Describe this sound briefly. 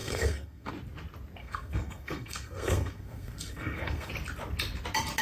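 Metal spoons clinking and scraping against bowls as two people eat, in a string of short, irregular clicks with soft eating noises between.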